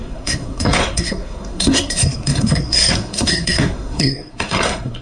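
A table knife clinking and scraping against the inside of a small metal mortar, getting out crushed ginger: an irregular run of sharp metallic clinks, some ringing briefly.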